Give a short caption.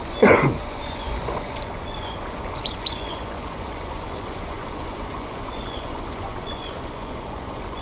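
Carolina chickadees calling: a few high thin chirps.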